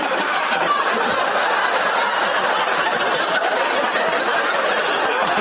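Studio audience laughing in a steady, sustained wave.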